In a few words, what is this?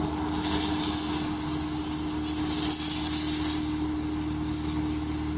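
hose spray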